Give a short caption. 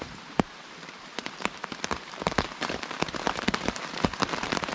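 Rain falling steadily, with many sharp drops striking a surface close to the microphone over a dense hiss.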